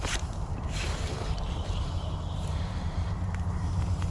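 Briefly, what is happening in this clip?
A shovel digging into soft compost and wood-chip mulch.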